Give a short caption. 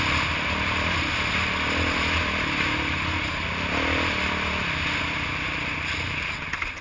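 Off-road motorcycle engine running under load on a climb, with rattling and rushing noise from riding over rough ground.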